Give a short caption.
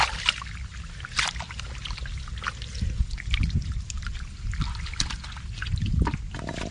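Hands digging and groping in wet mud and shallow water: irregular squelches, splashes and wet slaps, with dripping and trickling water, over a steady low rumble.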